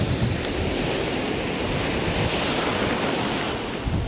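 Surf breaking and foaming water washing over a rocky reef flat: a loud, steady rush, with wind buffeting the microphone as a low rumble.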